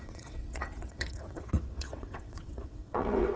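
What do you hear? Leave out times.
Close-up eating sounds: crisp radish kimchi cubes (kkakdugi) crunched and chewed, many sharp crunches in quick succession, with a few longer, louder sounds of soup being taken from a wooden spoon.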